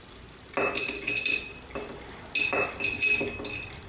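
A spoon clinking against a bowl as chopped toasted pecans are scooped out and tipped into a glass mason jar. Several separate clinks, each ringing briefly, come about a second apart from about half a second in.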